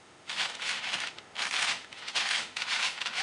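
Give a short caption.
Dry, irregular rustling and rubbing of floured hands against each other and against parchment paper while cookie dough is shaped into rounds and pressed flat.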